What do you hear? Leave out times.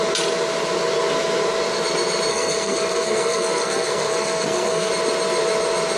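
Stick (arc) welding with a SUZUKID WELD-ON140 welder and mild-steel rod.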